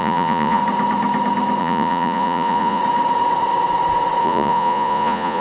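Moore jig borer spindle running with an offset boring head, a steady whine over a lower hum. Near the end the whine begins to fall as the spindle winds down.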